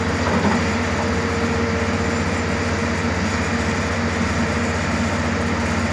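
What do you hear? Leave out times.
Hyundai 215L Smart Plus crawler excavator working: its diesel engine runs steadily under hydraulic load with a low rumble and a steady hum, while occasional sharp metallic clanks come from the bucket and boom as it digs and loads a dump truck.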